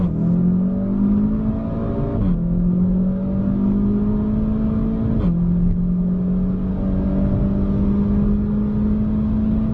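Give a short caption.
SEAT Leon Cupra 290's turbocharged 2.0-litre four-cylinder engine accelerating hard from a standstill through the gears.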